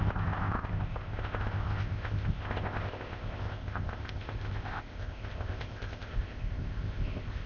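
Wind buffeting the microphone with a heavy low rumble, mixed with frequent small clicks and rattles from a mountain bike running down a rough dirt trail.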